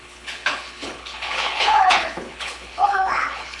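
A toddler's high-pitched wordless vocalizing: a longer call falling in pitch about halfway through and a shorter one about three seconds in.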